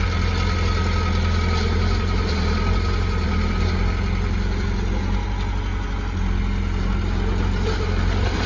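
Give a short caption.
Komatsu D20P bulldozer's diesel engine running steadily with a deep, even drone.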